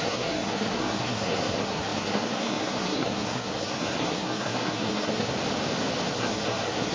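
Water pouring over a low weir into a churning white-water pool, a steady, unbroken rush of falling water.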